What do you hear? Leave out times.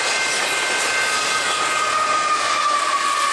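Double-stack intermodal train rolling past: steady wheel-on-rail noise with thin, steady whining tones.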